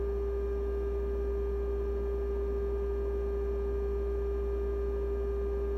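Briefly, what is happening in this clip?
Steady sine-wave test tone, one pure mid-pitched note held unchanged, reproduced by the LM386 IC audio amplifier of an Elenco AM/FM-108CK kit during a gain test with the volume set 3 dB down. A low mains hum runs underneath.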